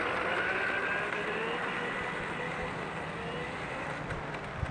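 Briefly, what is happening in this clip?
A vehicle passing by.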